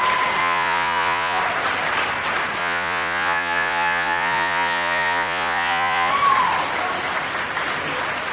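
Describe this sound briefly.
A large audience applauding steadily in dense clapping.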